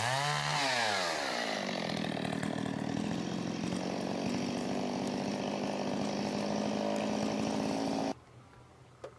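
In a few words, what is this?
chainsaw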